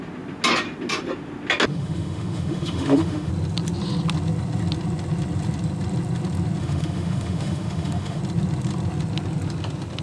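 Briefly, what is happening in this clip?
Wood fire burning in a cast iron wood-burning stove: a steady low rumble of the fire drawing.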